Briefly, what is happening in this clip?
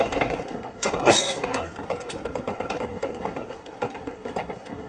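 Metal workshop clatter: irregular clanks and knocks of steel over a steady machine hum.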